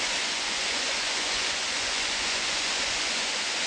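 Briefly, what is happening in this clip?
Jōsei Falls, a waterfall with a 126 m drop, pouring over rock: a loud, steady rushing hiss of falling water.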